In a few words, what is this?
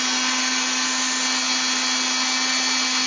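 oscillating multi-tool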